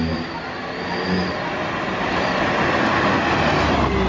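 Volkswagen Polo driving past close by with its engine revving, and a thin high whistle from a small whistle fitted in its exhaust, which comes and goes. The engine and road noise swell as the car passes.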